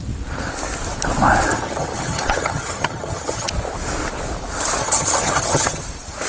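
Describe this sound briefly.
Footsteps and rustling as a hunter walks through a field and tall dry grass, with wind buffeting the microphone in uneven gusts.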